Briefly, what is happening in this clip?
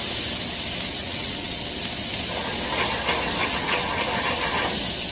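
Sea scallops and flour-dusted flounder fillets searing in hot oil in a stainless steel sauté pan: a steady, even frying sizzle, with a few light clicks.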